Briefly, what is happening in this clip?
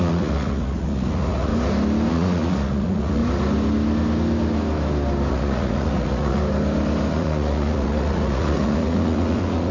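Airboat engine and propeller running under way through the marsh, the pitch swinging up and down over and over as the throttle is worked.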